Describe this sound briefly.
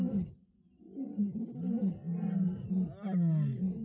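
A lioness calling.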